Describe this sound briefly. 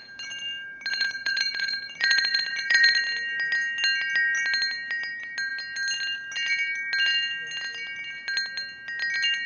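Wind chimes ringing in the wind.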